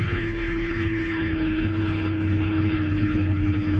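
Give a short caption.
BMW S1000RR's inline-four engine through a full Akrapovic titanium exhaust, ridden hard on track: the pitch climbs under acceleration and sinks into corners, with several sudden jumps in pitch at gear changes.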